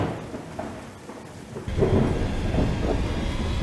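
Thunderclap with rain for a spooky intro: a sudden loud crack that dies away, then a heavier, steady low rumble comes in about two seconds in.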